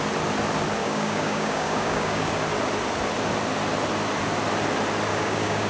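Steady rushing air from a large fan running, with a low, even hum under it.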